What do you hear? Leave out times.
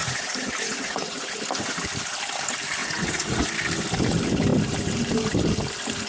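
Wax being rubbed and brushed into a scorched wooden crate with a cloth: a rapid scratchy rubbing, broken by several sharp knocks of the crate against the plastic workbench.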